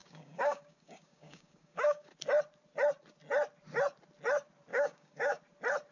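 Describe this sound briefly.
Norwegian elkhound barking at bay at a wild boar.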